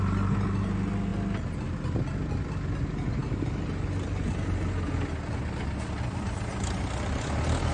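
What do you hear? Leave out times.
Mahindra Yuvo tractor's diesel engine running steadily at low speed while pulling a loaded trailer.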